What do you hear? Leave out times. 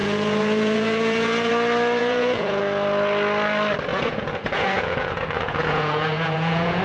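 Rally car engine accelerating hard.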